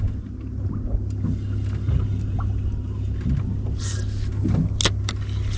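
Steady low hum of the boat's engine running at idle, with light ticks and, about three and a half and four and a half seconds in, short sharp rasps as the spinning reel and rod are worked.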